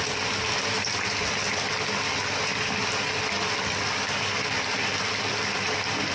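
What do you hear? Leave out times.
Battered chicken pieces frying in hot oil in a pan: a steady sizzle with scattered sharp crackles.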